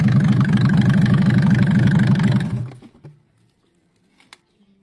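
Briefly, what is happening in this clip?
Mercedes-Benz diesel engine running.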